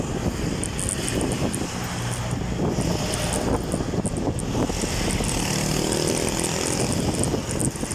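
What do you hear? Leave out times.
Traffic heard from a bicycle.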